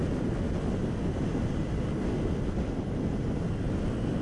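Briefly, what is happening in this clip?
Wind buffeting the microphone on a moving 1985 Honda Elite 150 Deluxe scooter, with its engine and road noise running underneath at a steady cruise. The rush is heaviest in the low range and holds even throughout.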